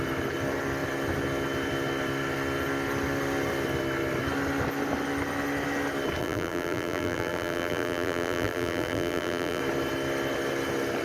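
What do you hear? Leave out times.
Speedboat engine running steadily at speed while towing, over a rush of wind and water.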